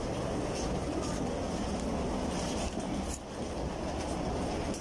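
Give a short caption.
Loud, steady rumble of footsteps and movement inside an airport jet bridge, with scattered knocks and clatter as passengers walk along the walkway.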